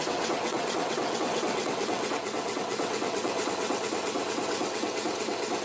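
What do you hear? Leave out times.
Kromhout 2H3 marine diesel engine running steadily, a fast, even mechanical beat with a lot of hiss.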